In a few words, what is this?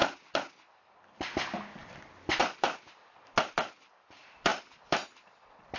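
pistol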